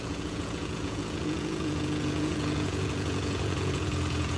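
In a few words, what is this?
car engine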